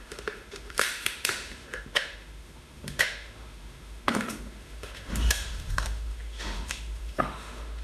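Close-miked eating sounds of teeth and hands cracking and crunching the shell of a large cooked crustacean claw: irregular sharp cracks and crunches, with a heavier low thud near the end.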